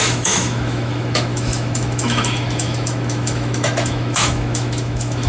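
A spoon clicking and scraping against a pan as an egg is stirred into thick churro dough, with two sharper clicks near the start and another about four seconds in. A steady low hum runs underneath.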